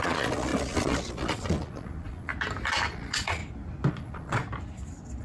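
Rummaging rustle of a cardboard toy box, followed by a series of light clicks and clacks as hard plastic toy pieces, a toy tank and terrain parts, are handled and set down on a table.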